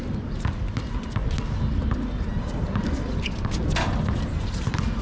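Basketball being dribbled on an outdoor hard court: a run of sharp, irregularly spaced thumps.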